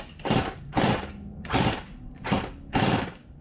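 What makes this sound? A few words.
airsoft gun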